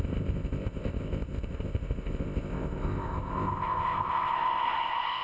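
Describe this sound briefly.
BMW E36 328i's straight-six engine running at speed under heavy wind buffeting on the car-mounted microphone.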